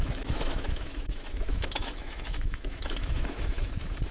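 Wind rumbling on the camera microphone while a mountain bike rattles down a rough dirt trail at speed, with frequent sharp knocks from bumps.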